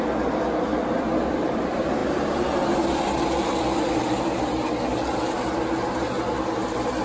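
A field of NASCAR Xfinity Series stock cars running around the track together, their V8 engines making a loud, steady noise.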